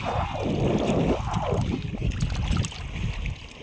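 Wind buffeting the microphone over sloshing water, with two brief rushing swells of water noise in the first two seconds.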